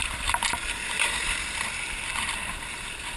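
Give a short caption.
Mountain bike rolling over concrete block paving: a steady rumble and hiss of the tyres with a few light rattles.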